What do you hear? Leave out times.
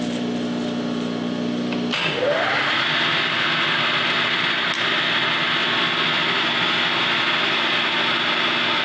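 Milling machine spindle running while center-drilling and countersinking holes in a metal hub.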